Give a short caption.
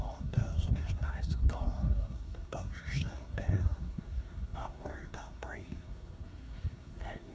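A man talking in a whisper.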